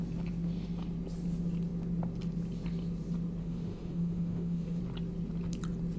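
A person chewing a mouthful of soft tortilla wrap close to the microphone, with small wet mouth clicks, over a steady low hum.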